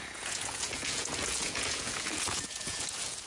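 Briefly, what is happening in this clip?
Scattered knocks and crunches.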